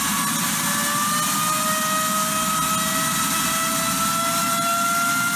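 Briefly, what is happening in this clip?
Airliner turbofan engine running on the ground: a steady rushing roar with a fan whine that slowly rises in pitch as the engine spools up.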